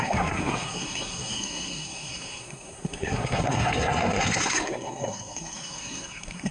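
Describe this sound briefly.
Scuba diver's regulator exhaling underwater.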